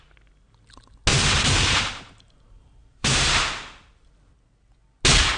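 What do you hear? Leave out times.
A man imitating small revolver shots with his mouth into a microphone.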